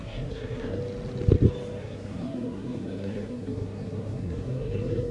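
Steady machine hum made of several held tones over a low rumble, with two quick knocks about a second in.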